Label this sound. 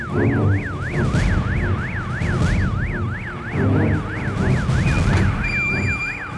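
siren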